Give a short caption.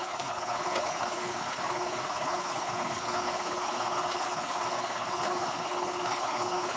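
A steady mechanical drone from a machine running throughout, with a few sharp light clicks of hands and tools working on the truck's metal parts.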